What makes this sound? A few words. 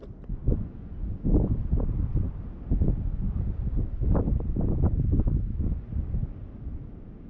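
wind noise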